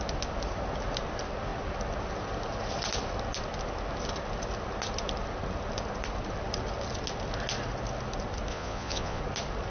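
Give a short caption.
Small wood campfire crackling, with sharp irregular pops throughout.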